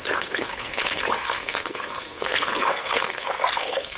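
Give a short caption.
Water splashing and swishing as hands rinse red cabbage and long beans in a shallow stream, in quick irregular splashes over a steady high hiss.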